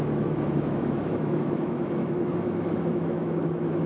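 Steady road and engine noise heard from inside a moving car, with a constant low hum.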